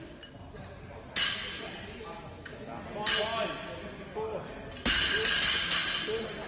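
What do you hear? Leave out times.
Loaded barbell with small steel plates, bumper plates and clips clanking.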